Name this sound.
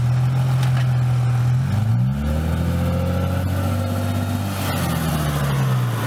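car engine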